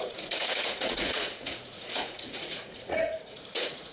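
Airsoft guns firing in rapid clattering bursts: a long burst about half a second in, a short one a little later, and two sharp cracks near the end.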